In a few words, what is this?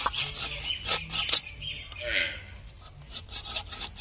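cleaver chopping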